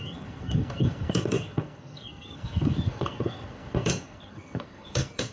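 Hammer tapping a screwdriver held as a drift against the locking ring of a twin-tub washing machine's spin-tub seal, knocking the ring round to tighten it. Sharp metallic taps, a few spaced apart, then a quick run of four or five taps about a second before the end.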